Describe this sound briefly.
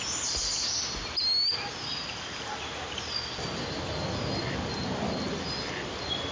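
Floodwater rushing steadily across pavement and over a concrete edge, with bird calls and chirps over it.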